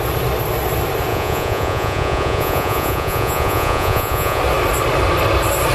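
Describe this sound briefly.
Approaching freight train hauled by an FS Class E.402 electric locomotive: a steady rumble of wheels on rails that grows slowly louder.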